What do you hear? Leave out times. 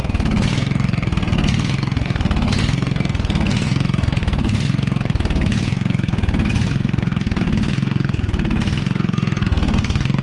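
Briggs & Stratton engine of a garden tractor running at about quarter throttle through a short straight pipe, loud and steady.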